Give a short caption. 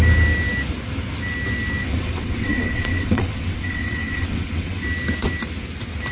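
Hand work on a car's door trim panel while its last screw is driven in with a screwdriver.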